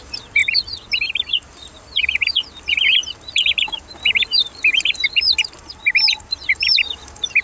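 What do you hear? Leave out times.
Several newly hatched ducklings peeping in a steady stream of short, high-pitched calls, many overlapping, with no pause.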